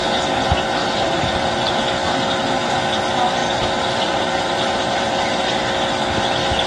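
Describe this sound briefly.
Steady hum of a running aquarium or pond filter pump.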